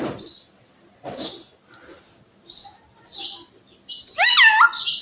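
A rose-ringed parakeet (Indian ringneck) giving short, high chirps every second or so, then a louder call about four and a half seconds in that slides up and down in pitch.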